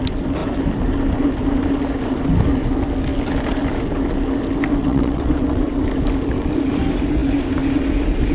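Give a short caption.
Mountain bike rolling along a dirt singletrack: wind buffeting the camera microphone over the rumble of the tyres and bike on the trail.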